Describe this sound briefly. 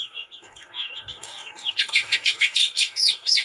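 A flock of chickens feeding: chicks peep continuously in a high chorus while hens cluck.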